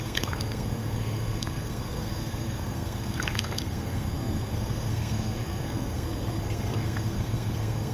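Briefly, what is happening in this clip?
Lake water lapping at the shore.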